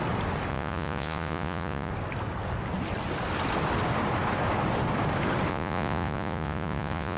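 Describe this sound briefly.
Sea waves breaking and washing over a rocky shore.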